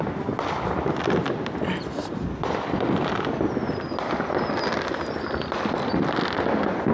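Consumer fireworks going off in the distance from several directions: scattered sharp bangs and pops at irregular intervals over a continuous haze of fainter far-off reports. A faint falling whistle comes about midway.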